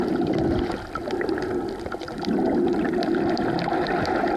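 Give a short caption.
Muffled underwater water noise picked up by a submerged waterproof camera while snorkelling.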